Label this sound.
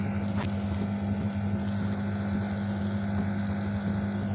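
hum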